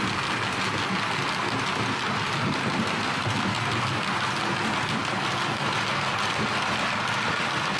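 Märklin H0 model freight train with loaded coal wagons rolling over metal M-track: a steady rumble of wheels with rapid fine clicking.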